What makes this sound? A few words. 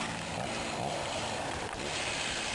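chainsaw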